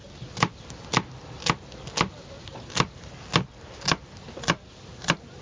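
Kitchen knife slicing an onion on a plastic cutting board: the blade knocks against the board in a steady rhythm of about two cuts a second.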